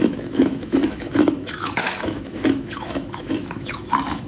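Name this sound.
ice chewing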